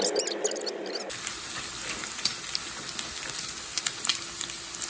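Pork belly and kimchi sizzling on a griddle pan, a steady hiss with frequent sharp pops of crackling fat. It comes in abruptly about a second in, after a short stretch of car-cabin noise.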